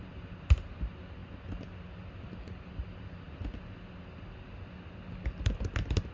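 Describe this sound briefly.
Typing on a computer keyboard in short bursts, with a few separate clicks between them, over a steady low hum.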